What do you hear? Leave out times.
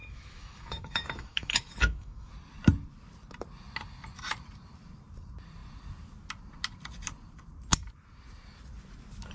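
Steel lower link arm being refitted to a John Deere 4520 compact tractor's three-point linkage: irregular metal clinks and knocks as the arm is handled onto its pivot mounting. There are a few louder knocks among them.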